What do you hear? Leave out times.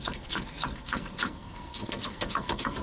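Kitchen knife chopping small red onions on a wooden board.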